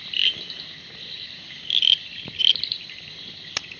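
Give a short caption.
Night-time insect chorus: a steady high chirring of crickets with louder pulsed trills, broken by occasional sharp clicks.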